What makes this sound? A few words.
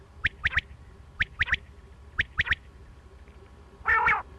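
quail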